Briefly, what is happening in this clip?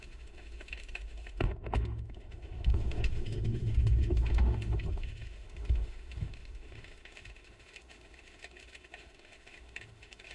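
Underwater sound through a diving camera housing: a steady low rumble with faint hiss.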